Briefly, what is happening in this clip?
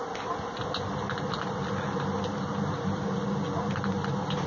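Hedgehog crunching dry cat biscuits from a plastic bowl: scattered small irregular clicks over a steady low background hum.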